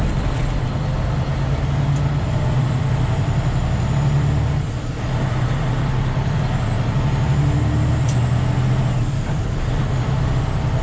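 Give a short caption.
Truck's diesel engine running steadily under way, a loud low rumble.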